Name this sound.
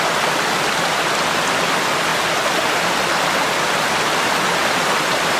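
stream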